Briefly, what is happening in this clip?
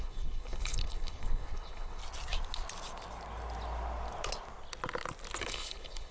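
Scattered clicks and knocks of raw rabbit meat being handled and cut with a knife on a wooden cutting board.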